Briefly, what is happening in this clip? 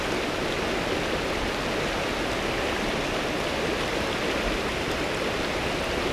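Creek water running steadily over rocks and riffles in a shallow creek.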